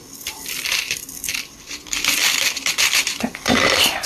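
Small clear plastic zip-lock bag crinkling as it is handled and leftover diamond-painting drills are tipped into it from a plastic tray. The rustle thickens after about two seconds and is loudest near the end.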